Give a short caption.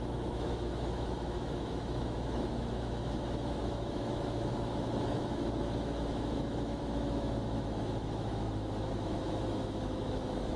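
Steady drone of engine and rushing air inside an aircraft cockpit on final approach.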